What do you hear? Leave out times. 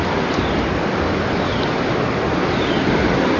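Steady rush of river water running through rapids.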